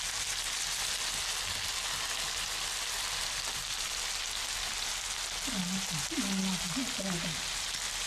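Food sizzling in a frying pan: a steady, even hiss with no break. A voice is heard briefly about two-thirds of the way through.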